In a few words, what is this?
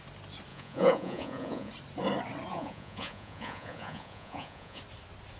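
dog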